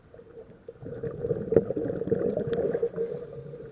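Diver's exhaled breath bubbling out of a scuba regulator, heard underwater: a crackling rush of bubbles that starts about a second in, lasts about two seconds, then fades.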